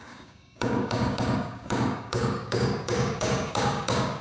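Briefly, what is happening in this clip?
Claw hammer driving a nail at an angle through a wooden rafter into the top plate (toenailing).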